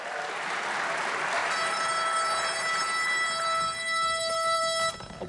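Audience applause fading out, then a pitch pipe sounds one steady reedy note for about three seconds, giving the quartet its starting pitch; it stops just before a voice begins a count-off.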